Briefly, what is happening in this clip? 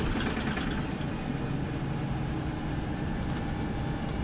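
Scania OmniLink CL94UB city bus under way: its diesel engine running, with pitch rising and falling as it speeds up and changes gear, and occasional knocks and rattles.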